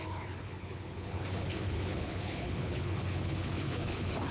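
A train horn's chord cuts off about half a second in. It leaves the steady low rumble of the standing train's diesel locomotive engine idling.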